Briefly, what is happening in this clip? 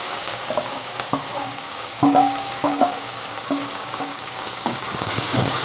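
Chopped onions, capsicum, tomatoes and green chillies sizzling loudly in hot oil as they fry, with a utensil stirring and knocking against the pan a few times.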